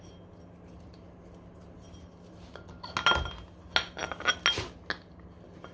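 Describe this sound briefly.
Metal tools and parts clinking and ringing against each other.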